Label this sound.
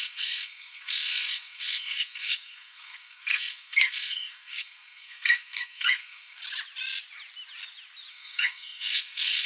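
parrot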